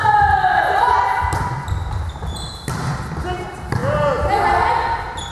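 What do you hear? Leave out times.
Volleyball play in a large sports hall: sharp thuds of the ball being struck and bouncing, mixed with players' voices calling out, all echoing in the hall.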